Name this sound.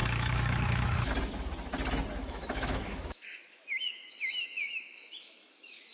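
birds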